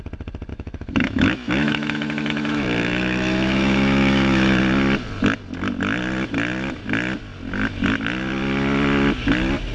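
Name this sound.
quad engine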